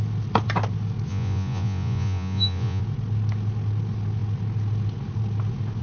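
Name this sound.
hum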